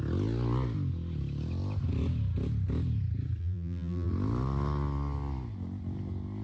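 Dirt bike engine revving up and down while ridden along a rocky trail, the revs swelling twice, with a few sharp knocks in between.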